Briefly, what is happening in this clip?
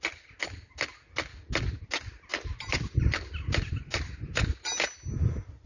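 Farrier's hammer striking horseshoe nails into a horse's hoof.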